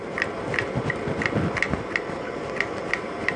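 Hand pump on a multi-fuel stove's fuel bottle being worked to build pressure, each stroke clicking about three times a second. Under it the lit burner, running on petrol, gives a steady rushing sound.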